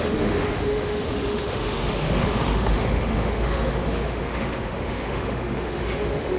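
Street traffic noise: a small car drives past close by, its engine and tyres rumbling on the cobblestones, with a faint steady whine coming in near the end.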